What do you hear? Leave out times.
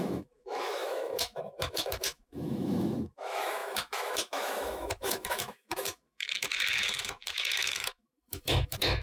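Small magnetic balls clicking and snapping together in quick clusters of sharp clicks, with short silent gaps between them.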